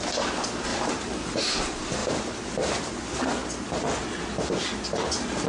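Irregular soft footsteps and knocks, about two a second, from a man in boots and a large dog moving about a quiet small room.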